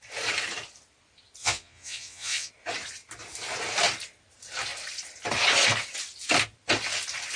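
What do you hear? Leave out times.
Sharp knocks at irregular intervals, with short bursts of splashing or rushing noise between them.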